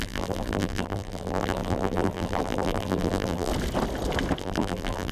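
Wind buffeting the microphone over the steady rumble and crunch of a four-dog sled-dog team and its musher travelling fast along a trail, with many small clicks and crunches from the ground.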